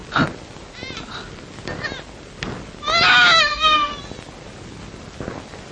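High-pitched wailing cries: a few short, faint ones, then a louder, drawn-out cry lasting about a second, starting about three seconds in.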